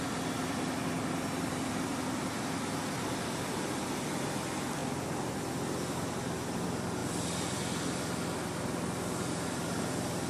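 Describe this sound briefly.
A CNC press brake's electro-hydraulic power unit running steadily, its motor and hydraulic pump giving a constant hum with a hiss over it.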